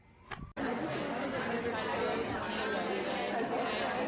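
Crowd chatter: many students talking at once in a large, echoing lecture hall. The babble starts abruptly just under a second in, after a brief near-quiet moment with a single click.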